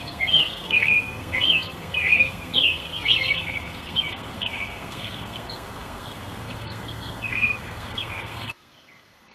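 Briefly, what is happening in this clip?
Backyard songbirds chirping: many short, quick chirps repeated through most of it.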